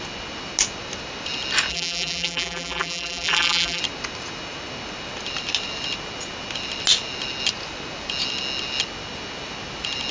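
Plastic Lego bricks being handled and pressed together by hand: two sharp snapping clicks about half a second in and again past the middle, and a short rattle of small pieces around three and a half seconds in, over a steady hiss and a faint high tone that comes and goes.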